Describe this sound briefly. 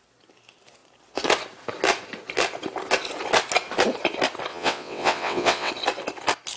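Close-miked eating of Korean home-style side dishes and rice: wet chewing, lip smacking and crunchy bites in quick succession.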